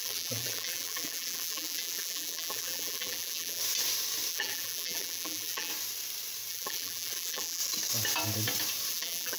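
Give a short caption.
Sliced onion sizzling in hot oil in a stainless steel pan, a steady hiss.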